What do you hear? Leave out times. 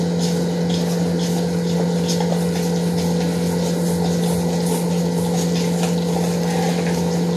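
Wire whisk slowly stirring thick cake batter in a steel bowl: soft scraping with a few light ticks, over a steady low hum.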